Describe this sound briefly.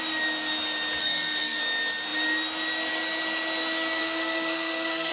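Small shop vacuum running steadily with a high whine, its hose nozzle sucking dust out of a desktop computer's CPU cooling fan and heatsink.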